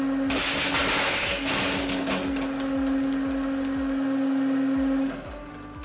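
Hydraulic press running with a loud steady hum as its ram forces wax candles through a perforated steel die. About half a second in there is a burst of crunching noise lasting about a second, with scattered crackles after it, as the wax gives way. The hum cuts off sharply near the end.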